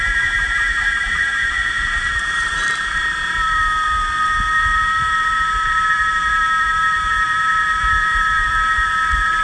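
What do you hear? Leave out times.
Chorus of cicadas calling: several steady, high buzzing tones overlap, some with a fast pulsing trill. The blend of calls shifts abruptly several times.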